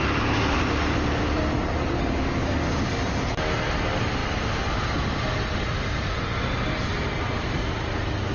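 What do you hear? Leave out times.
Motorcycle riding at a steady road speed: a low engine hum under continuous wind and road noise on a camera mounted on the bike.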